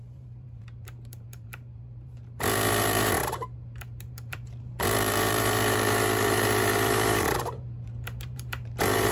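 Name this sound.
air compressor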